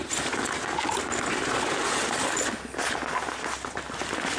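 Rustling and crinkling of a coated-fabric diaper bag and its changing pad as they are handled and unfolded, with scattered clicks and knocks from handling.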